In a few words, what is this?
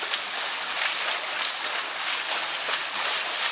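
splashing water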